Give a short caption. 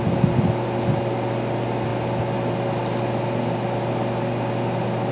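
Steady electrical hum and fan-like hiss of a computer room.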